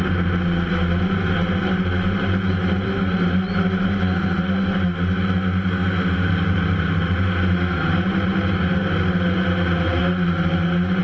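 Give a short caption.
Multirotor drone's electric motors and propellers humming steadily.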